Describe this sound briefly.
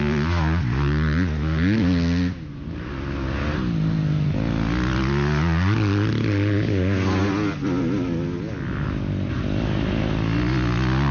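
Several off-road dirt bikes racing past one after another, their engines revving up and down in pitch as the riders work the throttle and shift.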